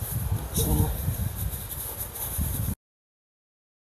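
Hands rustling and pulling at dry straw mulch and soil, with a short murmur about a second in; the sound cuts off suddenly to silence about three seconds in.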